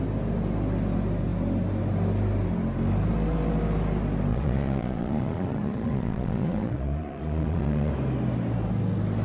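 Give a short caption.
Volvo wheel loader's diesel engine running steadily close by.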